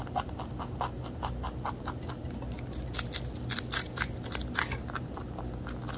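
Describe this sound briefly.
Pet rabbit chewing fresh cilantro.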